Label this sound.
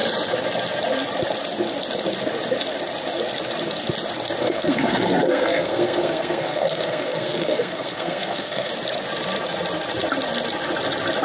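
scuba bubbles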